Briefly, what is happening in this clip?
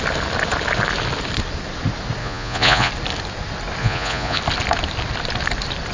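Chicken and cauliflower sizzling and simmering in a pan over a wood fire, a steady hiss with scattered crackles and a few sharp knocks.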